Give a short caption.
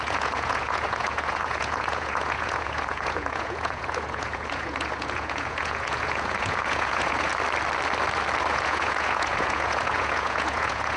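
Audience applauding.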